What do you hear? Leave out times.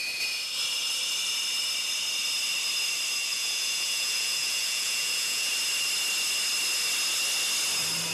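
High-pitched turbine whine and hiss of a Sukhoi Su-34's twin jet engines as the jet taxis. The whine holds several tones that drift slowly in pitch, and it changes abruptly a few times.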